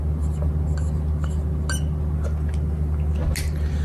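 Felt-tip marker writing a word on a hard surface: faint scattered taps and scratches over a steady low hum, with a sharper click about three and a half seconds in.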